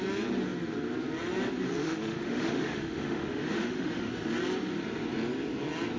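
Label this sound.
race buggy engine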